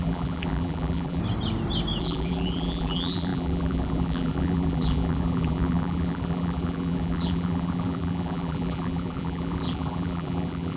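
Small birds chirping: a quick run of short rising chirps about a second in, then single chirps now and then, over a steady low outdoor rumble.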